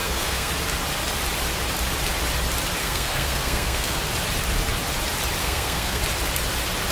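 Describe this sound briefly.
Steady rain falling, an even hiss with scattered drops.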